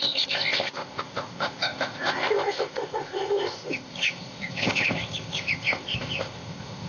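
Chicks peeping densely for about a second, then adult hens clucking and calling, one call drawn out on a steady pitch. A single sharp knock comes about four and a half seconds in.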